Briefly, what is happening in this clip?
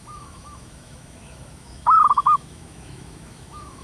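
Zebra dove calling.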